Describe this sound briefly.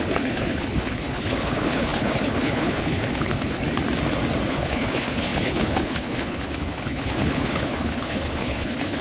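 Sea surf.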